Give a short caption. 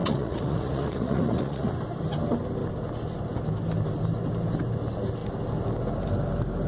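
Truck engine heard from inside the cab while driving in slow traffic, its pitch stepping up and down several times as the truck speeds up and slows.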